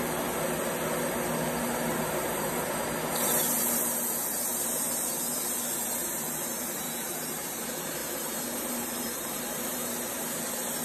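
Wood-Mizer LT15 Wide Electric bandsaw mill running its band blade into an ash log, a steady electric-motor and blade noise. About three seconds in, a brighter hiss joins as the blade starts cutting into the wood.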